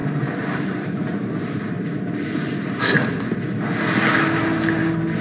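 A steady, low rushing background noise with a faint steady tone coming in during the second half.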